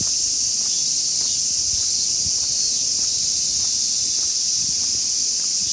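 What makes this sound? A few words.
cicada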